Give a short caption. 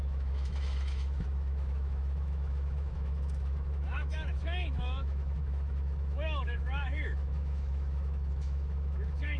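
Old side-loader log truck's engine idling with a steady low rumble.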